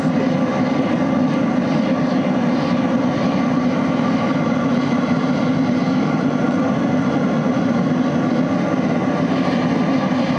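Oil burner running with a steady, loud rush of flame and air forced through its red-hot pipe, unbroken throughout.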